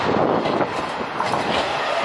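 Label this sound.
metro train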